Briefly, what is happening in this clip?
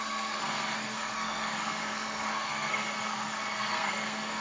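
Vertical slow juicer running steadily, its motor giving an even hum as the auger crushes pineapple chunks.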